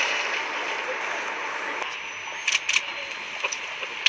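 Steady open-air hiss, with two sharp clicks close together just under three seconds in.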